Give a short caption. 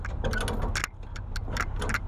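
Steel tie-down chain clinking and rattling as it is handled and worked loose from the backhoe, in many quick irregular clinks, over a steady low rumble.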